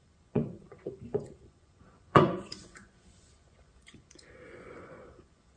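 A man drinking a carbonated drink from an aluminium can: a few short gulping and swallowing sounds about half a second in, then a louder sharp sound about two seconds in, and a faint breath out near the end.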